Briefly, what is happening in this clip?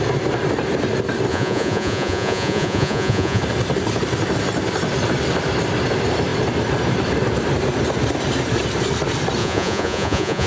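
Freight train's open-top gondola wagons rolling past close by, their wheels running over the rail joints in a steady, loud rush of rail noise.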